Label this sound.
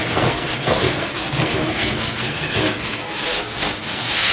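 rubbing wood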